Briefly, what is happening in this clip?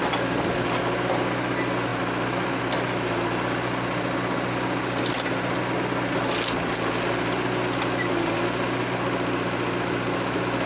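Komatsu PC40-7 mini excavator's diesel engine running steadily, with a few sharp knocks as the machine works demolition debris over a steel dumpster.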